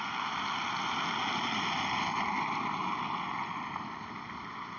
Sound effects > Vehicles
car passing 7
Sound of a car passing by in wet, cool weather, with winter tires on the car. Recorded using a mobile phone microphone, Motorola Moto G73. Recording location: Hervanta, Finland. Recorded for a project assignment in a sound processing course.
car, drive, vehicle